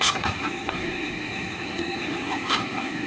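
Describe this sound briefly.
Kitchen knife knocking and scraping on a plastic cutting board while a horse mackerel is filleted: a few scattered sharp taps.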